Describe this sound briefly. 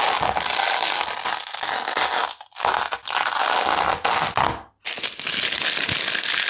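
Painted-over masking tape being peeled off a canvas, a loud, continuous crackling rip.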